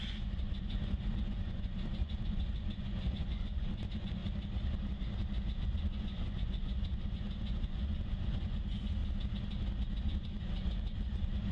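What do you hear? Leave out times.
Diesel-electric freight locomotives running steadily at idle, a low engine drone with a steady high whine over it.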